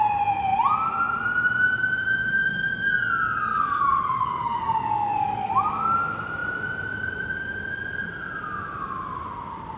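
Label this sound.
siren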